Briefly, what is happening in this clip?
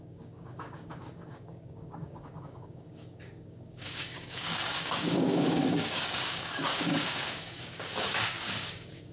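Knife scratching and ticking as it cuts through layered filo pastry in a metal baking tray.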